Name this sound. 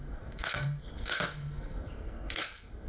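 air pistol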